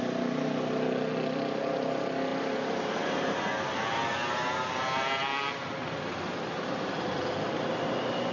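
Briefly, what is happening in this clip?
Road traffic: vehicle engines running over a steady rush of tyres.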